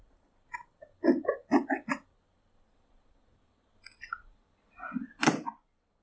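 Cardboard box being opened by hand: a quick run of short knocks and rustles from the flaps about half a second in, then a few more, the loudest about five seconds in.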